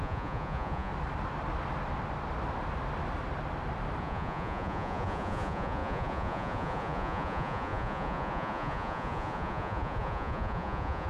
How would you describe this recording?
Recorded beneath Gravelly Hill Interchange in Birmingham, otherwise known as Spaghetti Junction, with a Zoom H4N. We were stood next to Tame Valley Canal with traffic passing approximately 20m above our heads. With thanks to Ian Rawes and Bobbie Gardner.